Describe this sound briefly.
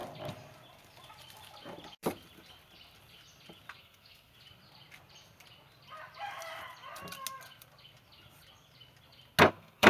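Meat cleaver cutting garlic on a thick wooden chopping board. First come two groups of about six separate knocks.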